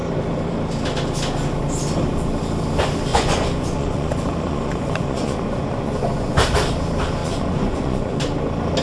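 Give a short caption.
Mercedes-Benz O 530 Citaro Facelift city bus heard from inside the passenger cabin: the engine runs softly, with scattered rattles and clicks.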